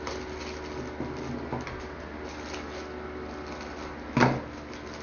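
Small plastic fidget toy and its plastic wrap being handled and cut at with scissors: a few small clicks, then one sharp clack about four and a half seconds in.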